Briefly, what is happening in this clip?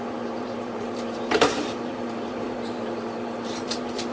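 A steady low mechanical hum, like a kitchen appliance running, with scattered light clicks.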